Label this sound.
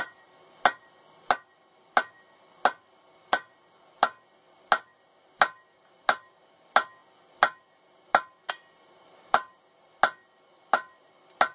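hammer and anvil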